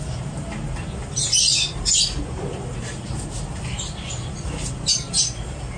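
Thread being pulled through a sneaker sole during hand stitching: short squeaky rasps, two close together about a second in and two more near the end, over a low steady hum.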